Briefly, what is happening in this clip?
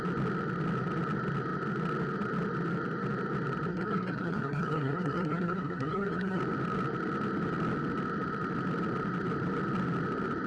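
Bicycle disc brakes dragging on a steep descent: the rushing of semi-metallic pads on the rotor with a steady whine, the squeal that the rider blames on the Centerlock rotor mounting, carried loudly into the camera mount as structure-borne noise. A low rumble of rolling noise runs underneath.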